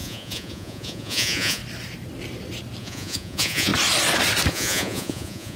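Pages of a picture book being handled and turned: paper rustling briefly about one and a half seconds in, then a longer, louder rustle around four seconds in as the page turns over.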